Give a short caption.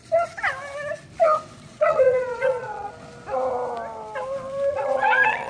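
A pack of rabbit hounds baying and howling as they run a rabbit's scent trail.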